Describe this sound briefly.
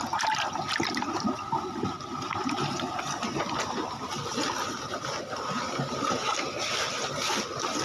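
Water splashing and sloshing in a bucket as a hand rummages among leaves and caught fish, in irregular short splashes.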